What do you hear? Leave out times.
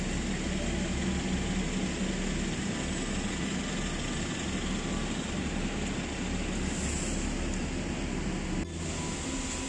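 City street traffic: buses and other vehicles running, with a steady low engine hum.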